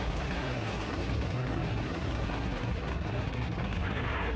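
Soyuz-2.1a rocket's first-stage engines, the four strap-on boosters and core stage, firing during ascent: a steady, dense rushing noise with no breaks.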